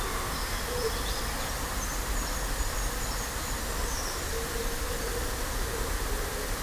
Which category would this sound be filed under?
Soundscapes > Nature